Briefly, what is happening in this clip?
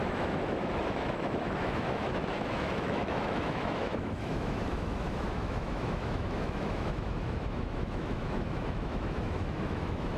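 Steady, loud airflow rush over the onboard camera's microphone of a Skywalker FPV model plane in flight.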